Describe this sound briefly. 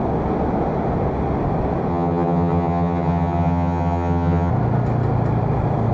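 Motor scooter engine running steadily under way, mixed with wind and traffic noise.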